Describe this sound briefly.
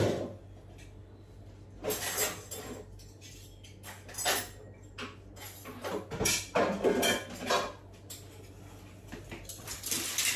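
Dishes and cutlery clinking and clattering in irregular bursts as a meal is dished up.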